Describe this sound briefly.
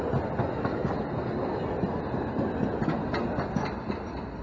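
Freight train wagons rolling slowly past close by.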